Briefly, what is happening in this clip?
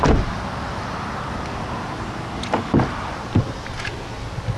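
Rear door of a Hyundai Santa Fe being opened and handled.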